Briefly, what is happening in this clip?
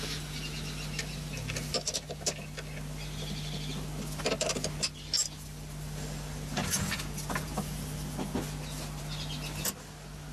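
Four-jaw lathe chuck being adjusted by hand with a chuck key: scattered metal clicks and knocks as the jaws are tightened and the workpiece is set true, over a steady low hum.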